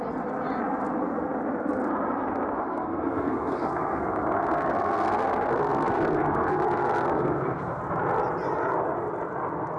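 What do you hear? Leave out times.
F-15J fighter jet's twin afterburning turbofan engines passing overhead.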